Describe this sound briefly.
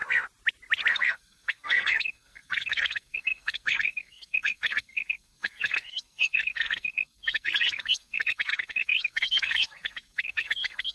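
Quail calling: a loud, dense string of short chirping notes repeated rapidly with only brief pauses, a call recording of the kind played to draw quail in for a morning hunt.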